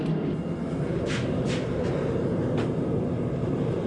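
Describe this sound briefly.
Sharp metal clanks and knocks from a long steel billet being handled, over a steady low rumble.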